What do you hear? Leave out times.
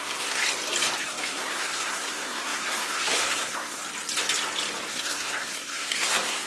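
Tap water running into a stainless-steel sink, splashing over a gutted salmon and the hands rinsing it.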